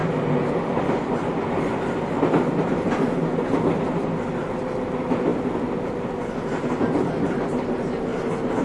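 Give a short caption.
Running noise heard inside a JR West 221 series electric multiple unit motor car: a steady rumble of wheels on rail under a faint steady hum, with occasional light rail-joint clacks.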